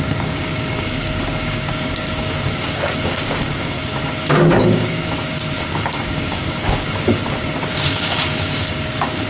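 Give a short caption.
Flour-coated pork slices sizzling as they are laid into a hot non-stick frying pan.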